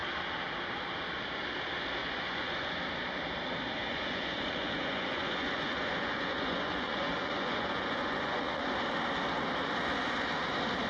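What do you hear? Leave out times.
Boeing B-52H Stratofortress's eight Pratt & Whitney TF33 turbofans at takeoff power as the bomber rolls down the runway.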